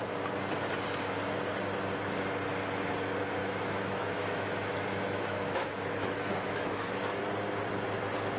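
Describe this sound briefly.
Diesel engine and hydraulics of a Hitachi KMC 520 BTV high-reach demolition excavator running steadily under load, a constant hum with held tones. A few sharp knocks cut through it.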